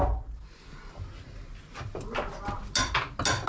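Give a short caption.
Sharp knocks of a hand tool tapping a sawn stone block down into its bed on top of a block wall.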